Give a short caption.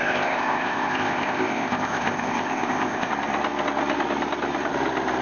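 Massey Ferguson tractor's diesel engine running under load, its pitch wandering up and down.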